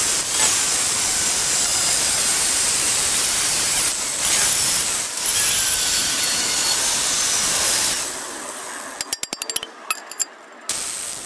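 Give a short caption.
Porter-Cable angle grinder cutting through a steel lawnmower blade: a steady, loud grinding whine, cutting out briefly a few times as the grinder comes off the steel.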